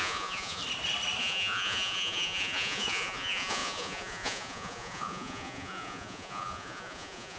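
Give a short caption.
Birds chirping and calling.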